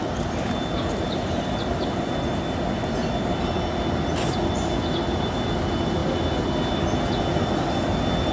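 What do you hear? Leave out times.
A Pacific National diesel freight locomotive approaching, its engine drone growing steadily louder.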